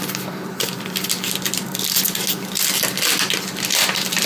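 Shiny foil wrapper of a baseball card pack crinkling and tearing as it is opened: a run of irregular sharp crackles from about two seconds in, the loudest just before the end.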